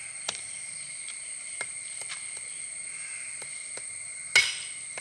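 Hand axe chopping a buffalo leg bone laid on a wooden log block: several light strikes, then a heavy blow nearly four and a half seconds in and another at the end.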